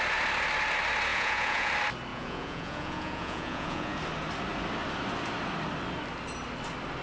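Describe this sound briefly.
Transbus Trident III bus with a Cummins ISMe 10.8-litre diesel running. It starts as a loud, steady hiss with a faint whine, heard at the rear of the bus.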